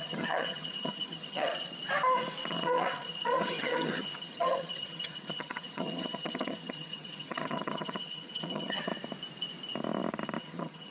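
Hunting beagles baying, a quick run of short high yelps through the first half, the cry of hounds on a rabbit's scent. After that come several bursts of rustling noise.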